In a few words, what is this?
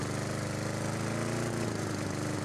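lawn mower engine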